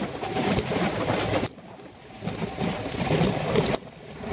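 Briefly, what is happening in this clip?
Wind rushing over a bicycle-mounted camera's microphone at race speed. It is a heavy, rumbling rush that cuts out briefly several times.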